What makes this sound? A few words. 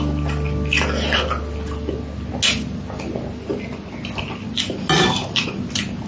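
spoon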